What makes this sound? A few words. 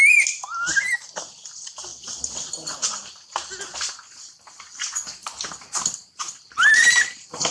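baby monkey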